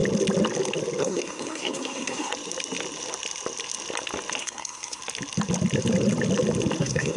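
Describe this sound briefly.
Underwater water noise over a shallow coral reef.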